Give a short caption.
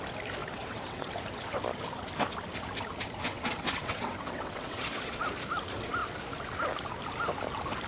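Shallow brook trickling and babbling over stones, a steady running-water sound.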